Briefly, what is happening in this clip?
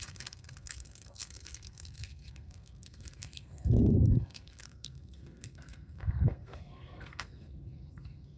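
Plastic toy guns being handled: scattered sharp clicks of plastic parts and several dull knocks on the table.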